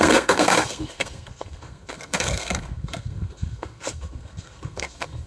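Skateboard on concrete during a trick attempt: a sharp pop about a third of half a second in, then a loud clatter of the deck and wheels slapping down and rolling about half a second in. A shorter rattle of the board about two and a half seconds in, and a few light knocks later.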